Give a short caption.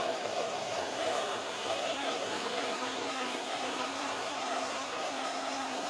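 Makita backpack engine mist blower running steadily: its small petrol engine runs with an even tone under a loud, constant rush of air from the blower tube.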